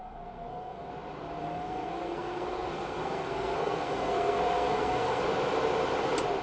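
Spray booth exhaust fan switched on and whirring up to speed, its pitch rising for about five seconds with a strong rush of air. A switch clicks about six seconds in, and the fan winds down, its whir falling in pitch.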